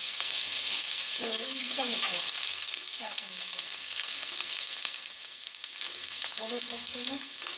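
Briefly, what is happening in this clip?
Onion and garlic paste sizzling in hot oil in a kadai as a wooden spatula stirs it: the masala being fried down.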